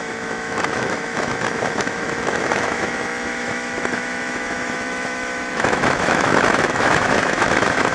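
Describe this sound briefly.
Honda VFR's V4 engine running at speed.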